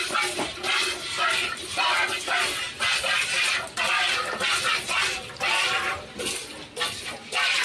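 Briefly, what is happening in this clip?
Cow being milked by hand into a metal pail.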